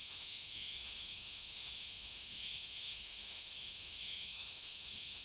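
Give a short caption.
A dense, steady, high-pitched insect chorus that does not let up, with a fainter lower buzz in it that flickers slightly.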